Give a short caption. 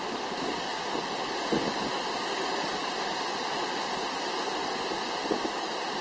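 Typhoon wind and heavy surf breaking over a seawall: a steady, unbroken rushing noise.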